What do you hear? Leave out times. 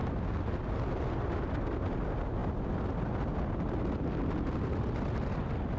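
Freefall wind rushing over a helmet-mounted camera's microphone.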